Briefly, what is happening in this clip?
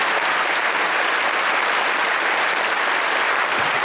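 Large audience applauding steadily without a break.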